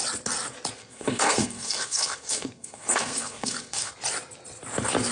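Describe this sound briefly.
Metal fork scraping and clinking against a stainless steel mixing bowl, stirring flour into a thick cake batter in quick, irregular strokes.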